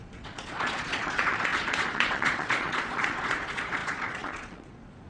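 Audience applauding. The clapping swells in about half a second in and dies away shortly before the end.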